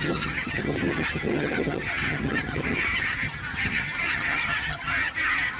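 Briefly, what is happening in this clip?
A large flock of barnacle geese calling as it flies in.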